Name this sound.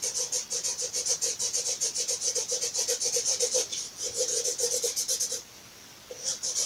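marker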